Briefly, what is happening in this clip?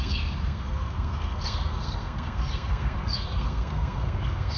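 Hoofbeats of a horse moving off across soft arena dirt over a steady low rumble.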